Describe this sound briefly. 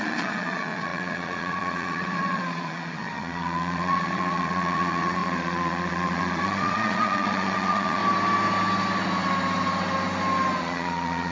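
Off-road truck on big low-pressure tyres, its engine working under load through mud and water, the revs rising and falling.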